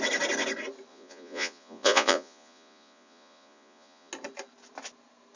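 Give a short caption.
Diamond whetstone on a guided-rod knife sharpener rasping along a steel steak knife's edge in rapid back-and-forth strokes.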